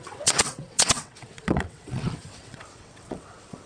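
Pneumatic brad nailer firing twice into a wooden chair-frame joint, the shots about half a second apart, followed by a few dull knocks of the tool and wood being set down on the bench.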